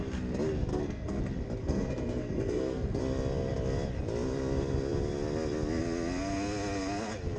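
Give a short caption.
Yamaha YZ465 two-stroke single-cylinder motocross engine at race pace, heard from on the bike.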